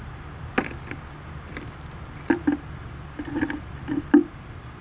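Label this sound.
insects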